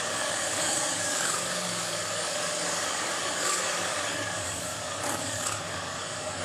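Steady engine noise: Harley-Davidson motorcycles running close by with a low, even rumble, and the 2013 Formula 1 car's V8 faintly heard far off on the circuit.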